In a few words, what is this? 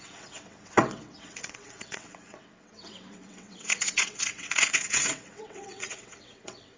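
velcro strap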